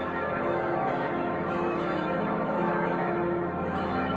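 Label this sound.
church bell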